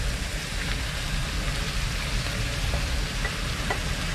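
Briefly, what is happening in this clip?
Ground lamb and vegetables sizzling steadily in a frying pan, an even hiss.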